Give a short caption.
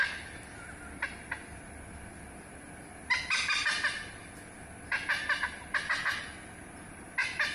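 Hornbill calling in loud bursts of rapid repeated notes.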